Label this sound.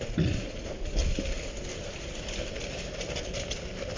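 camera shutter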